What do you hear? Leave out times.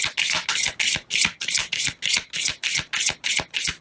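A deck of tarot cards being shuffled by hand.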